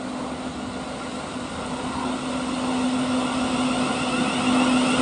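A Thameslink Class 700 Desiro City electric multiple unit approaching, growing steadily louder, with a steady one-note electric hum over the running noise.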